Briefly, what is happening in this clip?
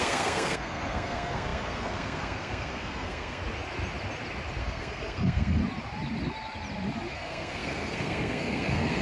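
Surf washing onto a sandy beach as a steady rush, with wind buffeting the microphone in low gusts.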